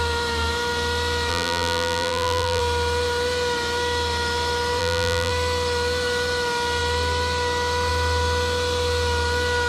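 Small air-powered polisher running steadily against the paint: a constant whir with an even, high-pitched hum and a low hum beneath, unchanging throughout.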